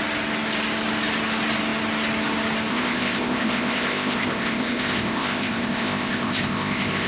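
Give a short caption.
Hydraulic horizontal baling press running: a steady, loud machine din with several steady hum tones.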